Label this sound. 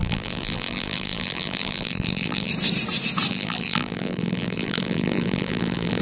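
wire brush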